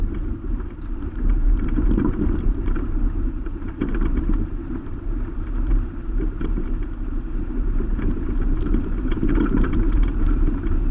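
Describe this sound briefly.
Subaru Baja driving on a gravel road, heard from a roof-rack camera: steady road and tyre noise, with scattered clicks of gravel.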